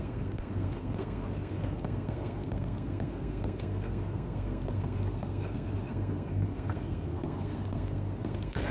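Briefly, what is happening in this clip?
Stylus writing on a tablet: faint, irregular taps and scratches as words are written out, over a low steady hum.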